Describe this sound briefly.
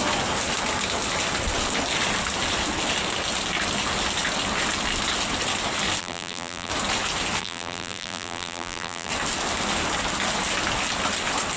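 Rain falling steadily, a dense even patter of drops with faint scattered taps.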